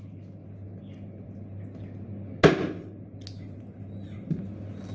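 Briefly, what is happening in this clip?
Meat cleaver chopping raw chicken against a plastic cutting board.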